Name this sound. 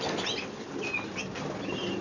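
canary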